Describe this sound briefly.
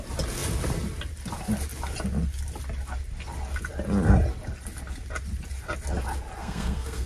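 Three-week-old Great Pyrenees puppies play-fighting, with a few faint, short growls and grunts.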